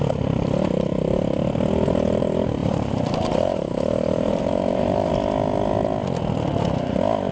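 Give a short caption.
Small motorcycle engine being ridden hard along a rough trail, its pitch rising and falling continuously as the rider works the throttle.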